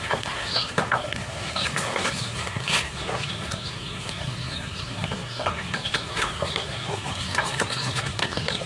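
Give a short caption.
Chickens clucking in short, separate calls, mixed with short wet knocks and squelches of raw beef being handled in a metal basin, over a steady low hum.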